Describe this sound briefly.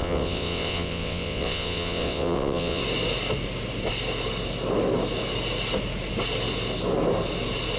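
Pressure washer jet spraying a wooden fence.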